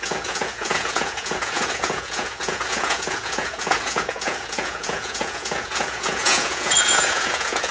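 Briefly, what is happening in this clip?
Vintage mechanical pachinko machine in play: steel balls fired in quick succession by the hand-cranked launcher, a dense, continuous clatter of balls striking the pins and rattling through the machine.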